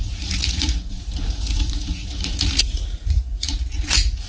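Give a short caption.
Thin metal sheet scraping and rustling against the rollers of a small bench sheet-metal roller as it is rolled into a cylinder, in uneven spells, with a few sharp clicks.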